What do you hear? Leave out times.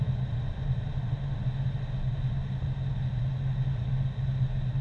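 Steady low drone of a car's engine and tyres heard from inside the cabin while driving along a highway.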